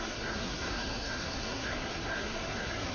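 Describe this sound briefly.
Steady rushing of a forest stream.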